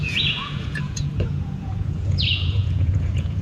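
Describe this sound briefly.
A songbird calling.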